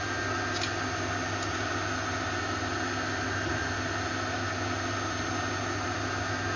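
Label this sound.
background noise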